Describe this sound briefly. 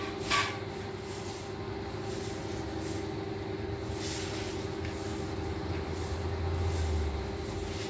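Soft broom sweeping a tiled floor in short scratchy strokes.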